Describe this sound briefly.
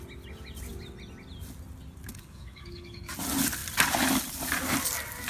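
A hand stirring and scraping moist compost with crushed eggshells in a plastic bucket.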